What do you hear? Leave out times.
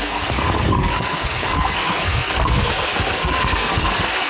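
Mountain stream running over rocks: a steady rush of water, with scattered small ticks and low knocks.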